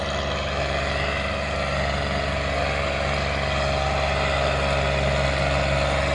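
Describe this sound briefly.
Diesel tractor engines running steadily while hauling a heavily loaded sugarcane trolley, the engine note growing gradually louder as the tractors come closer.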